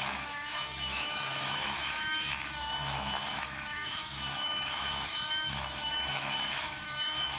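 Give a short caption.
Radio-controlled nitro model helicopter flying aerobatics: a continuous high whine from the engine and rotors over a buzzing rotor chop.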